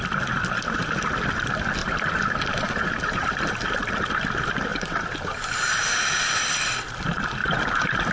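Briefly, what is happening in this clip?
A scuba diver's regulator breathing heard underwater.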